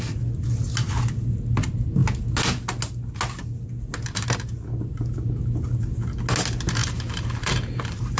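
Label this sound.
laptop case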